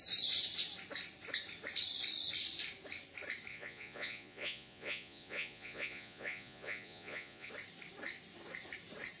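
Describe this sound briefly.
Steady high-pitched insect chorus with a fast pulsing trill.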